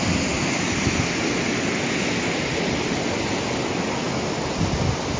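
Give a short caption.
Waterfall rushing.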